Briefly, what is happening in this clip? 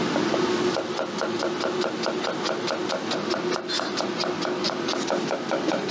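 Chinese cleaver slicing onion on a round wooden chopping block.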